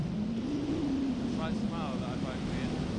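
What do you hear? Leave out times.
Rushing wind over the microphone of a hang glider in flight, loud and steady.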